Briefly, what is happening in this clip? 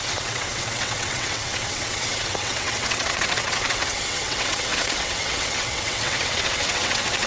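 Garlic frying in a hot cast iron skillet on a wood-burning camp stove: a steady sizzle that grows louder.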